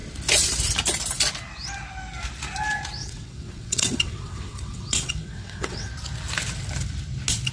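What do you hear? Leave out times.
Hand pruning shears snipping off small shoots of a young mai (yellow apricot) tree.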